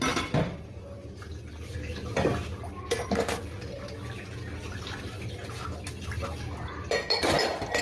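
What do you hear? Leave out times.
Dishes being washed by hand at a kitchen sink: tap water running steadily while plates clink and clatter against each other and the sink now and then.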